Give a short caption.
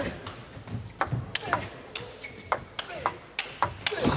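Table tennis rally.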